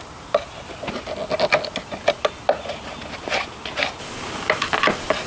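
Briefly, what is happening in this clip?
Hand carving a small wooden dish, knife and gouge cutting and scraping in its hollow: irregular sharp wooden clicks and cuts.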